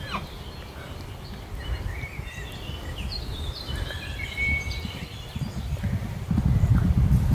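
Birds chirping in short, quick calls through the middle. Under them runs a low, gusty rumble of wind on the microphone that grows louder near the end.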